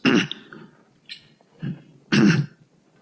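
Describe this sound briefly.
A man coughing and clearing his throat several times in short, separate bursts.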